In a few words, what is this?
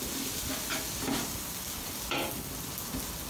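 spatula on griddle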